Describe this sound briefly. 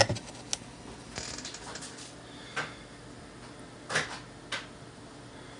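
Handling noise from test gear and the camera being moved: a series of light clicks and knocks.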